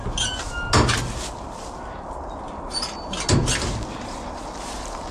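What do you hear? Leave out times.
Metal gate doors of a truck-bed dog box banging shut: three bangs.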